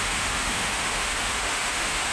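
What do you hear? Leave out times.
Heavy rain falling: a steady, even hiss of a downpour.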